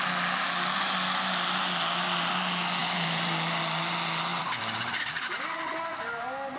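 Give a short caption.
Turbocharged diesel pulling tractors at full throttle under heavy load, dragging a weight-transfer sled. The first holds a steady note.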